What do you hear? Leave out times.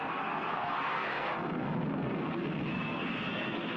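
Jet aircraft engines running at full power with afterburners lit on an aircraft carrier's flight deck: a loud, steady rush of jet noise.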